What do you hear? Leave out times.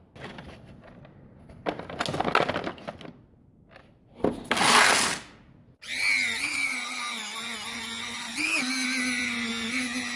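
Clattering and knocks of a plastic tool case being handled and opened.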